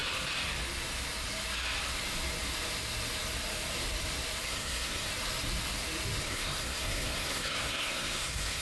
nürnberg, kongresshalle, theatre
inside the kongresshalle in the theatre while stage set up. - the sounds of chains lifting up a construction
soundmap d - social ambiences and topographic field recordings
kongresshalle, Bayernstr, 23 April